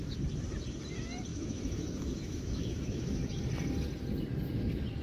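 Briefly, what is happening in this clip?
Songbirds chirping.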